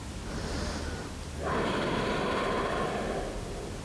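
A woman breathing audibly: a soft breath, then a longer, slightly louder one starting about one and a half seconds in and fading out about a second and a half later.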